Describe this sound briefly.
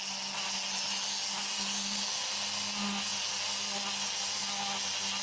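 Steady electric buzzing hum of a small machine running.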